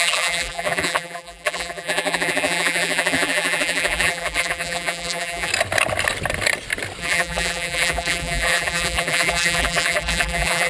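Handling noise picked up by a camera mounted on an airsoft M249 as it is carried at a walk: continuous rattling and knocking of the gun and its mount, with footsteps, dropping away briefly about one and a half seconds in.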